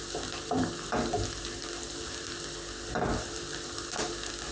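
Sliced onion and green chillies sizzling in hot oil in a pan while a wooden spatula stirs them, scraping and knocking against the pan several times, the loudest knock about three seconds in.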